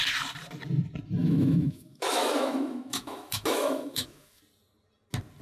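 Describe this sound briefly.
Small magnetic balls clicking sharply as they snap together, in quick irregular runs of clicks, with a few longer spells of rattling.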